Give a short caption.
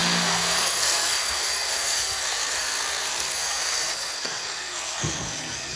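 Handheld electric sheet-metal cutter running as it cuts sheet-steel cone segments for a two-stroke expansion chamber.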